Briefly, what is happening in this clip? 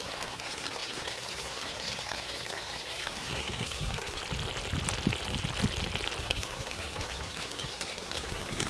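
Eel stew simmering in a wok over a wood fire.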